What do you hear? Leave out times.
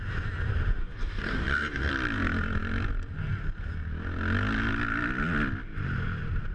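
Motocross bike engine heard on board while riding, revving up and dropping back again and again as the rider accelerates and shifts, under a steady rushing noise.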